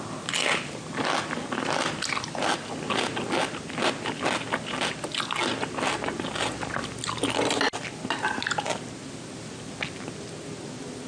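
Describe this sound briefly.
Close-miked bites into a fresh cucumber slice.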